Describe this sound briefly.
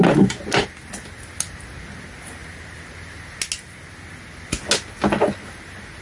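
Multimeter test leads being handled.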